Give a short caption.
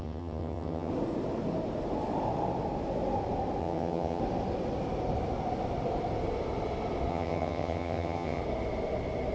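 MTR Tuen Ma Line electric train running on the rails with a steady low rumble and a traction-motor whine.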